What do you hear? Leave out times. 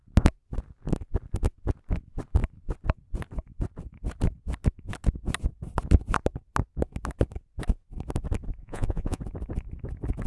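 Two plastic syringes with needles worked right at a pair of microphones: rapid, irregular close-up clicking and scratching with a low rumble underneath.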